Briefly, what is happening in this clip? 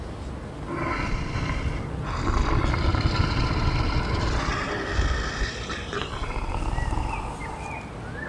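Eurasian lynx calling: two long, drawn-out yowls.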